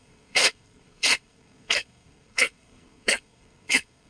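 Kapalbhati breathing: short, sharp exhalations forced out through the nose as the abdomen is pulled in, in a steady rhythm of about three every two seconds.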